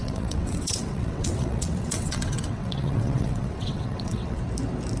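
Amazon parrots feeding from a bowl: scattered sharp clicks and cracks of beaks working the food and knocking the bowl, the loudest a quick double click about half a second in and another a second later, over a low steady hum.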